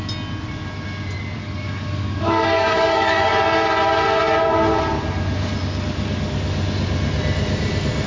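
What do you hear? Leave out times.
Norfolk Southern GE Dash 9-40CW diesel locomotive blowing its multi-note horn in a series of blasts.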